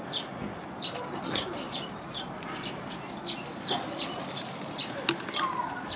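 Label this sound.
bird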